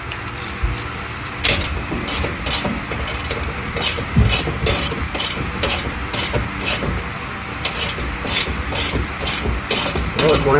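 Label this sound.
ratchet wrench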